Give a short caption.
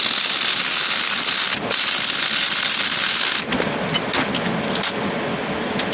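Horizontal metal-cutting bandsaw running steadily through steel square tubing.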